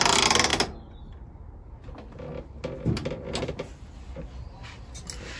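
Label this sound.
tumble dryer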